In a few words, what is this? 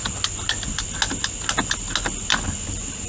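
pipe cutter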